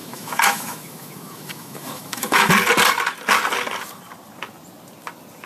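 A plastic bucket handled on gravelly dirt: a short scrape about half a second in, then a knock and a rattling scrape about two and a half seconds in that lasts over a second.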